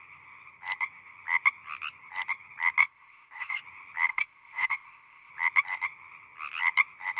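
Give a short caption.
Frogs croaking.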